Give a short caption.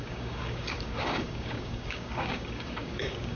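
Mouth sounds of eating spaghetti: noodles slurped in and chewed, with scattered short wet sounds.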